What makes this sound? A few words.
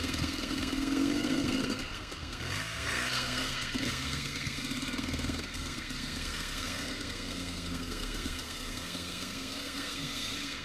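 dirt bike engine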